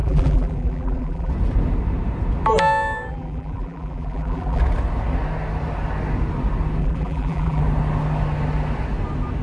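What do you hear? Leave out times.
Steady engine and road noise of a 1-ton truck driving at expressway speed, heard inside the cab, with a few short knocks from the road.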